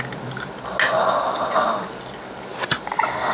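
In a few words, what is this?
chewing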